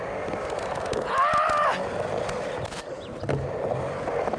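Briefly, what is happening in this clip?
Skateboard wheels rolling steadily on a Skatelite-sheeted ramp.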